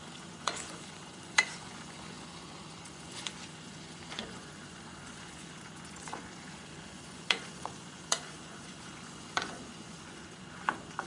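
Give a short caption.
Wooden spatula stirring chicken, glass noodles and green onions in a stainless steel pot, knocking against the pot's side in irregular sharp clicks over a steady sizzle from the pan.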